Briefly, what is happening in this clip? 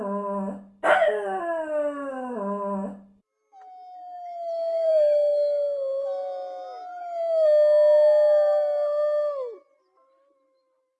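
Dogs howling.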